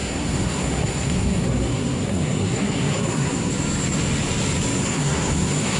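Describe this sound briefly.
Walkera V400D02 electric RC helicopter in flight: a high steady motor whine over the hum of the spinning rotor blades, the whine's pitch wavering a little as the throttle changes. A few short sharp knocks are scattered through it.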